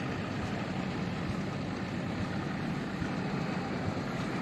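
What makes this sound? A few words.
truck engine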